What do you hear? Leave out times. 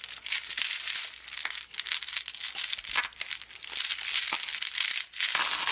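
Flat glass pebbles clinking and clattering against each other in long runs of dense, rapid clicks as they are heaped onto and worked into a slab of homemade slime.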